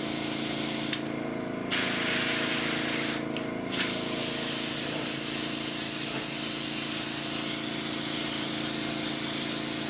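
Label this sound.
airbrush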